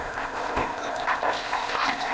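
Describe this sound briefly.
Pieces of smallmouth buffalo frying in a countertop deep fryer: the oil sizzles steadily, with many small crackles.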